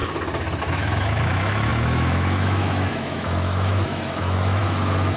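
Swaraj 735 FE tractor's three-cylinder diesel engine being revved from idle: the pitch climbs about half a second in and holds, then two shorter revs follow before it drops back to idle near the end.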